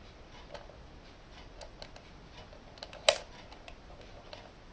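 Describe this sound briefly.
Scattered faint clicks and light taps, like small objects being handled.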